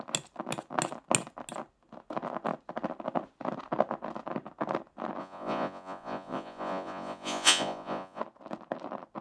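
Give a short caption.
Chopped, sugared strawberries stirred with a spatula in an enamel saucepan: wet, sticky clicks and squelches.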